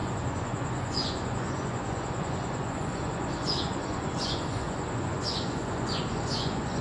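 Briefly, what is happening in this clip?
A sparrow chirping over and over.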